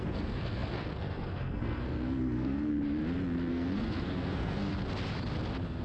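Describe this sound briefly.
Motocross bike engine running hard, heard close up.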